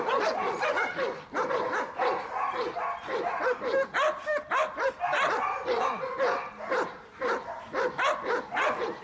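German shepherd barking rapidly and almost without pause, short excited barks with yips mixed in.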